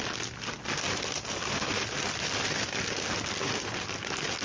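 Thin plastic parcel packaging crinkling and rustling irregularly as a courier pouch and the plastic bag inside it are handled and unwrapped by hand.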